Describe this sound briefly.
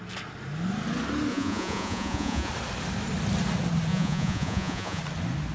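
A 4x4 truck's engine runs steadily.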